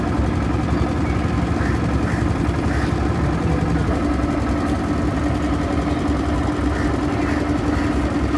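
A steady engine hum with an even low drone, running without change.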